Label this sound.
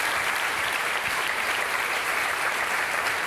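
applause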